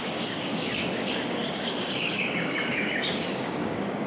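Outdoor ambience: a steady even hiss with a thin high tone running through it, and a scatter of short bird chirps in the middle.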